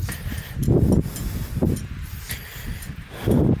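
Wind buffeting the microphone outdoors: irregular low rumbling gusts about once a second, under a faint hiss. A man's voice starts right at the end.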